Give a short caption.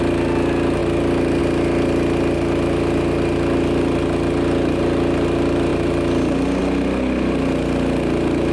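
Gas engine driving the truck's water pump, running steadily under load while it supplies a fire hose.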